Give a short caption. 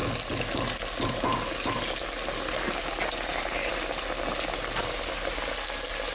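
Samosas deep-frying in hot oil in a steel pot.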